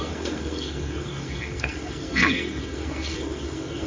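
Outdoor ambience: a few faint bird chirps over a low, steady rumble.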